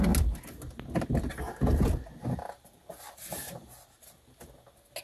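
Factory car radio's metal-cased head unit being slid out of the dashboard by hand: a few knocks and scrapes of the unit against the dash opening in the first couple of seconds, then only faint handling ticks.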